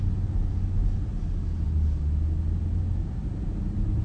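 Low, steady rumble of a BMW X5 xDrive50i's twin-turbo V8 running at low speed, heard inside the cabin.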